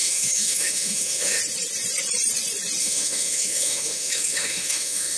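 Chopped onion, garlic, curry leaves and green chillies sizzling in hot oil in a steel kadhai, frying until the onions brown. A steel spatula stirring them gives several short scrapes and clicks against the pan.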